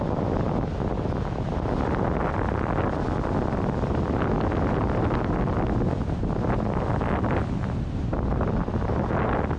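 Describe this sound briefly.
Wind buffeting the microphone of a camera carried by a rider going downhill, mixed with the scrape of sliding over groomed snow.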